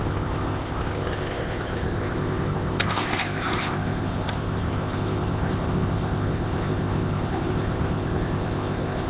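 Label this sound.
tractor engine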